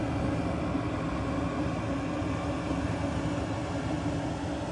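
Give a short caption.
Small turbine engine of a T-1 RC model jet whining high and steady.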